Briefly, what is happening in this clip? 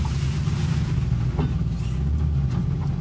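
Unimog engine running steadily under load as it crawls along a rough forest trail, heard from inside the cab.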